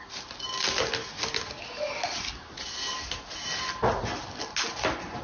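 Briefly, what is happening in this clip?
Plastic cling film crinkling and rustling as it is pulled from its roll, torn off and stretched over a glass bowl.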